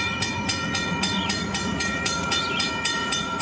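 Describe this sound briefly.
A grade-crossing bell rings in quick regular strokes while the diesel engines of two four-axle EMD locomotives approach.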